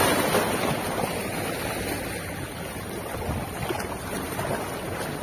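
Small sea waves washing and splashing against shoreline rocks, loudest at the start as a wave breaks over them, then a steady wash.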